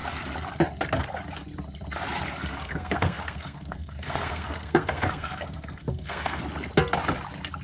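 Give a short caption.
Water running from a hose into a plastic barrel, with repeated splashing and pouring as it is scooped out with a plastic dipper.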